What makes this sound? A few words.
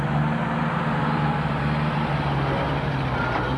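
truck engine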